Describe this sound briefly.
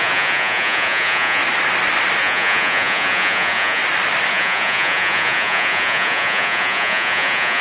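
Heavy thunderstorm rain pouring down steadily, an even hiss with no letup.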